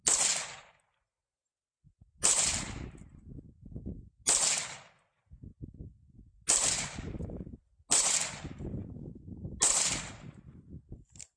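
AR-15 rifle fired seven times in slow, aimed single shots, about one and a half to two and a half seconds apart, each sharp crack trailing off in an echo, with a low rumble in between.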